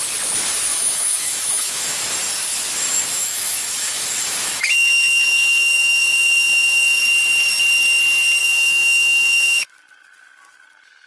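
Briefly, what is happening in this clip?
Woodworking power tools running on wood in a string of short clips.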